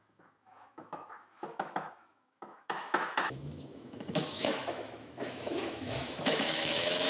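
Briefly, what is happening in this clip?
Mallet hammering on larch floor boards, knocking the tongue-and-groove planks of a hot-tub bottom together: many sharp wooden knocks in quick runs.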